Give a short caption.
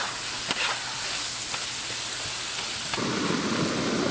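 Pork offal sizzling on a hot grill.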